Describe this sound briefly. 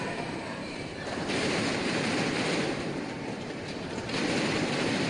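Large indoor arena crowd cheering and beating inflatable thundersticks.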